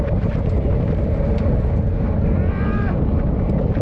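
Loud, steady wind buffeting an action camera's microphone on a road bike at sprint speed, around 35 mph. A brief higher-pitched sound cuts through about three seconds in.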